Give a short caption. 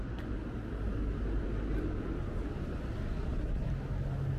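City street traffic.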